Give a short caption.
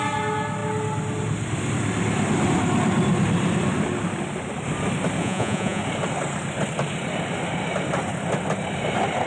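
Diesel-hauled passenger train passing close by.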